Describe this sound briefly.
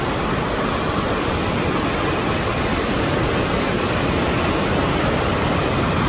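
Steady rushing background noise, slowly growing louder.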